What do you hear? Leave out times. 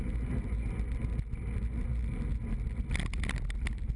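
Wind buffeting the microphone of a camera on a moving road bike: a loud, steady low rumble mixed with road and tyre noise and occasional short rattles.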